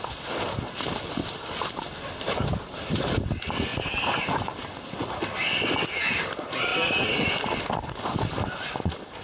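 Someone running through dense bush: footfalls and twigs and branches snapping and brushing past. A few high, drawn-out animal cries come from ahead, about three and a half and five and a half seconds in, from where the dogs have a boar bailed up.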